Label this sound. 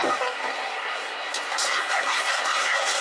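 whisk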